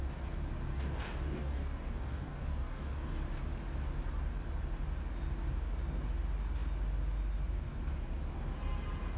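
Hong Kong double-decker tram running along its street track, heard from on board: a steady low rumble with a couple of sharp clicks about a second in.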